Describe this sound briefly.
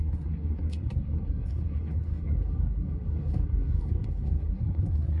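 Biting into and chewing a soft, wet, au-jus-dipped Italian beef sandwich, with faint scattered mouth clicks. Underneath is a steady low rumble of the car idling, heard from inside the cabin.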